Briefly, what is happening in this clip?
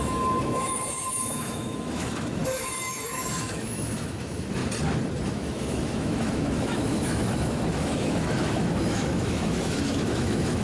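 Loaded flatcars of a freight train rolling past, with a steady rumble of wheels on rail and some clickety-clack.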